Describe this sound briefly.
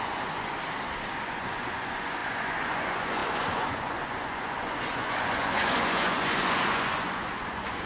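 City street traffic: a steady hum of road noise as cars pass.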